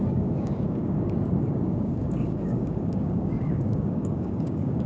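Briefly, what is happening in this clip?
Steady airliner cabin noise in flight: engine and airflow noise, deep and even, at a constant level.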